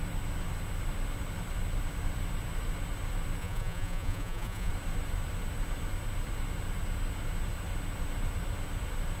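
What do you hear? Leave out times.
Steady room tone: an even hiss with a low hum and a faint, thin high-pitched whine, with no distinct events.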